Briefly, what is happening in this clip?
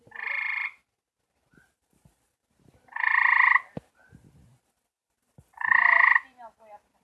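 Gray treefrog giving its mating call.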